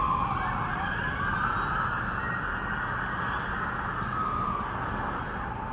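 Emergency-vehicle siren wailing, its pitch sliding slowly down and back up, fading out about four and a half seconds in, with a short click right at the start.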